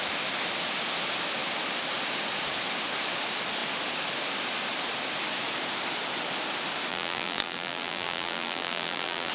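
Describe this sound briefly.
Steady rushing of a tall waterfall, an even wash of falling-water noise.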